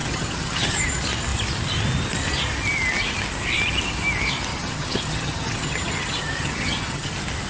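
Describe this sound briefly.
Steady rain patter under birds chirping at intervals, short quick calls throughout.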